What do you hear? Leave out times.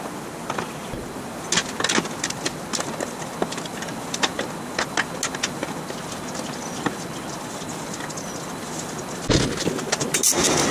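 Irregular metallic clinks and taps as a thin metal strip is handled and fitted against a metal grille shell.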